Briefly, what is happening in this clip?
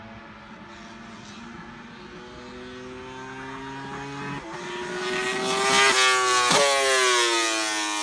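Racing motorcycles accelerating on the circuit, engines revving up and dropping in pitch at several gear changes.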